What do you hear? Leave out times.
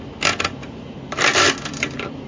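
Marchant XL mechanical calculator with a modified pinwheel mechanism worked by hand.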